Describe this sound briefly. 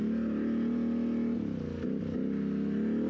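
Can-Am Renegade XMR 1000's V-twin engine running loud through RJWC dual aftermarket exhausts with a Monster Tune, held at a steady pull while riding a rough trail. The revs dip and pick back up briefly several times as the throttle eases off and on.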